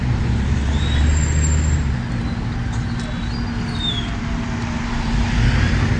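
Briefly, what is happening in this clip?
Road traffic on the street beside the path.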